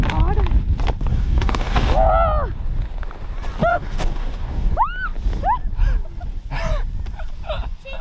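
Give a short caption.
Heavy low rumbling and buffeting on the camera microphone.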